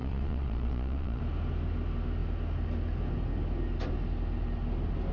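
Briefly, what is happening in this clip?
A steady low machine drone, an engine or motor running.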